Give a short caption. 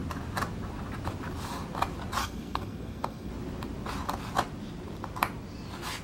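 Small hand gouge cutting into a plywood woodcut block: a run of short scrapes and clicks as the blade bites and lifts chips.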